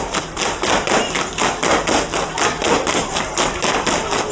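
A group of girls beating out a fast, even rhythm in unison: about four sharp, loud beats a second.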